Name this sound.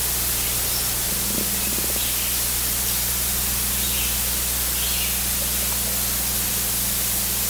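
bird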